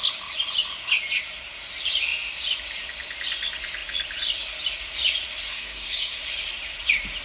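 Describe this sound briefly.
Small birds chirping steadily, with short falling calls and three loud, rapid trills, over a steady high-pitched hiss.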